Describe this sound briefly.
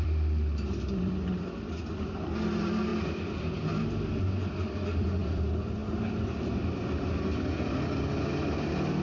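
Subaru STI race car's turbocharged flat-four engine heard from inside the car, pulling hard through the gears with the revs rising again and again.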